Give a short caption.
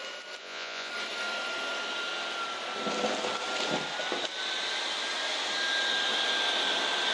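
Shark Detect Pro IW3611 cordless stick vacuum starting up and running.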